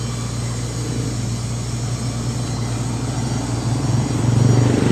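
Steady low hum of road traffic. A vehicle grows louder from about four seconds in and cuts off suddenly at the end.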